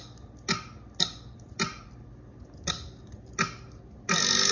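Six short, sharp clicks about half a second to a second apart, audio blips from stepping through recorded footage on an editing timeline. Near the end, louder sustained playback starts: the recording of the impact driver race.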